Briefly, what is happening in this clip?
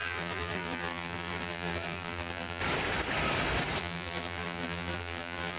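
Heavy rain falling steadily, an even hiss throughout.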